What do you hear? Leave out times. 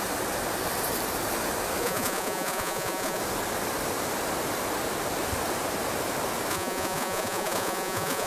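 Muddy river in flood after a storm, rushing and churning over rocks in a steady, unbroken noise of water.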